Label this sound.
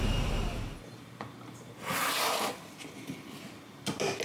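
plastic lid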